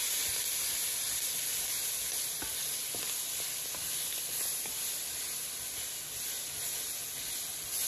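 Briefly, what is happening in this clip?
Sliced onions and crushed garlic sizzling steadily in butter and olive oil in an enamelled Dutch oven, sautéing until aromatic. A wooden spoon stirs them, with a few faint scrapes against the pot.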